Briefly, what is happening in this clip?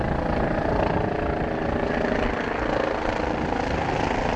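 Jet engine noise from JASDF F-4EJ Kai Phantom II fighters, each powered by two J79 turbojets, landing and rolling out on the runway.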